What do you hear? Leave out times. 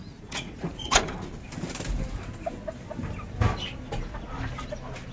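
Chickens clucking, with sharp knocks and rattles of wire cages and wooden nest boxes being handled.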